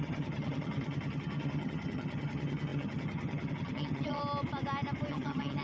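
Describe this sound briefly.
Outrigger boat's engine running steadily underway, with an even, rapid pulsing beat.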